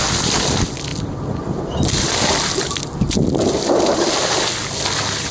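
Water poured from a plastic bucket splashing onto asphalt in a few pours, dousing scorched wood blocks.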